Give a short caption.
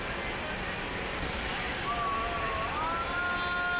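Busy outdoor street ambience: crowd murmur and city hum.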